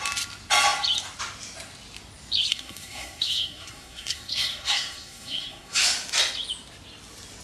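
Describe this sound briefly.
A metal garden trowel and pruning shears clink and scrape against a tiled floor and a ceramic pot, with irregular knocks and soil crumbling, while a chili plant's root ball is worked out of its pot. Birds chirp in the background.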